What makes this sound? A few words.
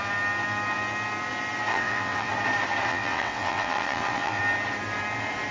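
blender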